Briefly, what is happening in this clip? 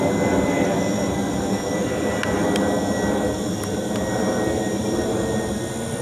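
Jet engines of a twin-engine airliner climbing overhead, a steady rushing rumble that slowly fades as it moves away.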